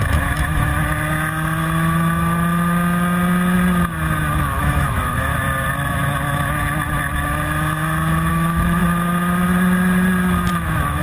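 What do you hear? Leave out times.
Rotax Mini Max 125cc two-stroke kart engine heard onboard at racing speed.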